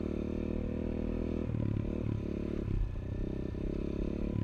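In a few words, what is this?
dirt bike engine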